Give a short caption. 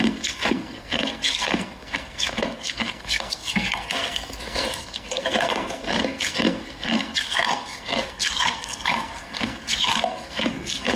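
Hard clear ice being bitten and chewed.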